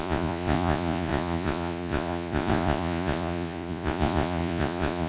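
Fireworks display going off in a rapid barrage: sharp bangs at irregular spacing, several a second, over a continuous hiss.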